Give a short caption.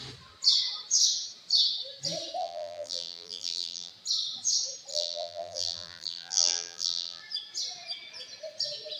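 Birds chirping.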